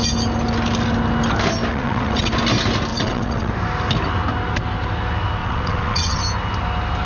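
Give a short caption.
Rollback tow truck's engine running steadily while the hydraulic tilt bed carrying a pickup is worked.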